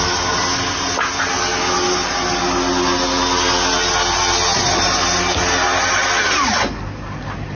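Circular saw running steadily, with a few sharp knocks along the way, then winding down quickly to a stop near the end.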